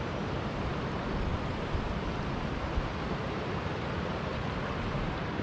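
Steady rushing of a shallow mountain river flowing over rocks.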